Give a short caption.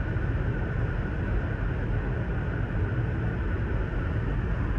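Steady, loud cabin noise of a Chinese high-speed bullet train at about 346 km/h (215 mph), heard from inside the carriage, heaviest in the low range.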